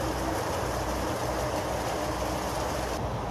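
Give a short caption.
Steady mechanical rumble with a low hum underneath, like a distant engine.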